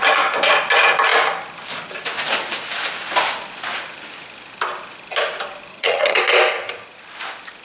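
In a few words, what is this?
machine assembly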